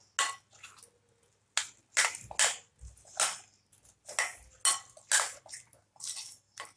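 Metal spoon beating thick besan (gram-flour) batter in a glass bowl: short scraping, squelching strokes with the spoon knocking the glass, somewhat under two a second.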